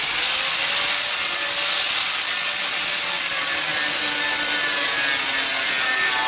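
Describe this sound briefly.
Handheld angle grinder cutting into the steel of a truck frame, throwing sparks.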